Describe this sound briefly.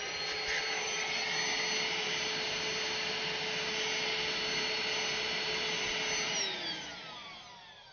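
BLACK+DECKER cordless hand vacuum with a crevice tool running with a steady motor whine.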